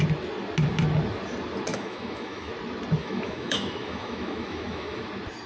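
A spoon knocking and scraping against stainless steel bowls as thick dosa batter is scooped from one bowl into another. There are a handful of sharp clinks, the loudest about a third of half a second in. The last, about three and a half seconds in, rings briefly.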